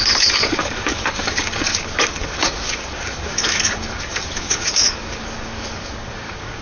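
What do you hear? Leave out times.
A steel clock mainspring being scrubbed by hand with an abrasive scrub pad soaked in WD-40.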